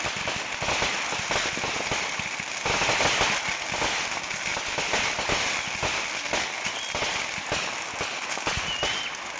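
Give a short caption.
Ground fountain fireworks spraying sparks: a continuous hissing crackle full of sharp pops and snaps.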